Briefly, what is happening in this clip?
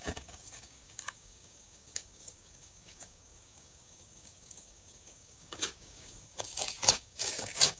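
Glossy slime being mixed, making irregular sticky clicks, pops and crackles.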